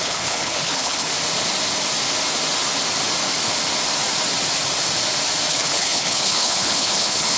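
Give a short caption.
Steady, loud hiss of steam escaping from a narrow-gauge steam locomotive standing in steam in the shed.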